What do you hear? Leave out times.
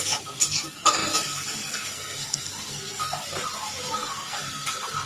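Fingers mixing rice and curry on a plate while eating by hand: soft scraping with scattered clicks and clinks of the dishes.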